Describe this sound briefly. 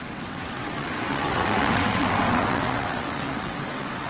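Steady background hiss and hum.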